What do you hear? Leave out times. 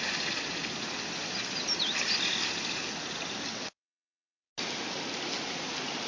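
Steady outdoor rushing noise, like flowing water.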